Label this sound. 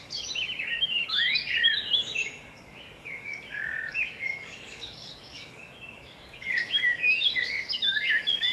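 cricket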